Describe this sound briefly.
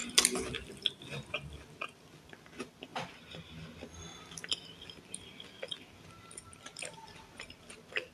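A person chewing and biting into a pastry close to the microphone.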